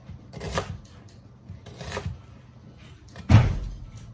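Kitchen knife cutting through a peeled onion onto a plastic cutting board: three cuts about a second and a half apart, the last one the loudest, landing with a heavy thud.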